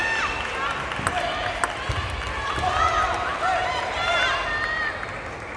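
Several high-pitched voices shouting and calling out across a sports hall, fading toward the end, with a few sharp clicks.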